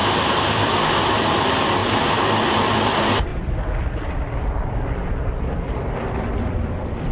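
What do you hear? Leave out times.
The twin Pratt & Whitney R-2800 radial engines of a Grumman F7F Tigercat running steadily in flight, heard inside the cockpit with loud airflow noise.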